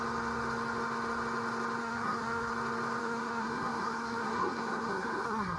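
Electric oil extractor pump running with a steady hum and whir as it draws engine oil up through a tube in the dipstick tube. Near the end it is switched off, and its pitch drops as the motor winds down before it stops.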